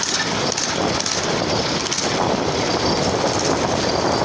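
Small engine of a homemade scrap go-kart running as the kart rolls along, a loud steady mechanical clatter. The drive chain is loose.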